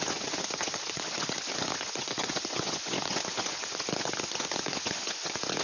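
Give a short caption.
Steady rain falling, with many separate drops heard as sharp little taps over an even hiss.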